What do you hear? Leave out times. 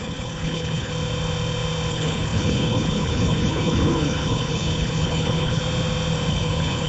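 Mini electric RC helicopter's motor and rotors heard from a camera mounted on the helicopter.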